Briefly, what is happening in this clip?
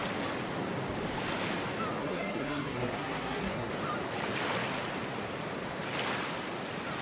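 Small sea waves breaking and washing up over sand and low rocks.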